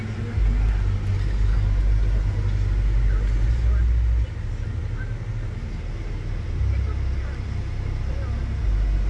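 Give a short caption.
Inside a moving car: strong, uneven low engine and road rumble fills the cabin, with faint, indistinct talk from the car radio underneath.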